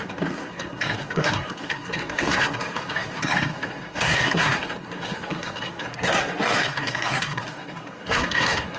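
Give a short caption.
A moving train's running gear clatters and knocks steadily over the track.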